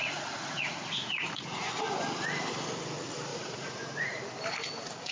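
Long-tailed macaques moving through dry leaf litter: crackling rustles at the start and again about four and a half seconds in. Several short high chirps come in between.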